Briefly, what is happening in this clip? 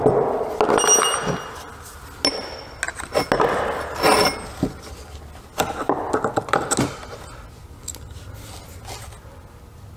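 Metal hand tools and knife parts clinking and knocking on a workbench.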